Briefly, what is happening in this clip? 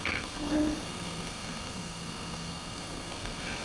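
Small plastic toys clacking now and then as a baby handles them: a few light clicks.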